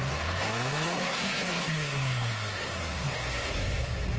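Nissan X-Trail T30 engine revved once on a long throttle blip: the pitch climbs for about a second and a half, then falls back to a steady idle about three seconds in. The rev is a test of the alternator's one-way clutch pulley.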